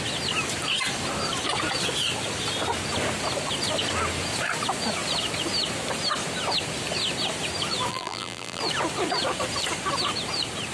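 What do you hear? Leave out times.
A crowd of young chicks peeping constantly in short, high, falling notes, with now and then the clucks of older chickens and a few sharp knocks.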